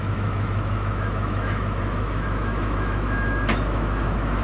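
HST power car's diesel engine running with a steady low drone, a faint thin whine over it for a couple of seconds. A single short click near the end.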